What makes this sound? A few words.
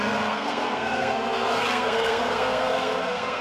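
race car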